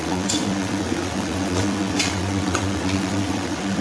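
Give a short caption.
Metal spoon stirring curry in an aluminium pressure cooker pot.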